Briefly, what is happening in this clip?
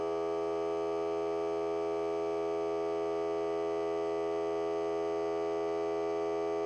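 Ryobi 18V cordless 1-gallon air compressor running continuously at a steady pitch, pumping air through the hose to inflate a car tire.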